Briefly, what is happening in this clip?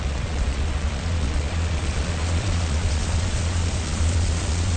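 Thunderstorm: steady rain over a continuous deep rumble.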